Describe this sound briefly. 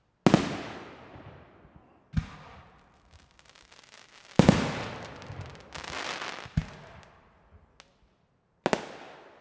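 Aerial fireworks bursting.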